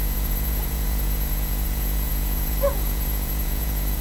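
Steady low electrical hum and hiss of an old broadcast tape recording, with one brief faint chirp about three seconds in.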